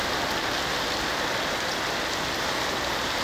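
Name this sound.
hiss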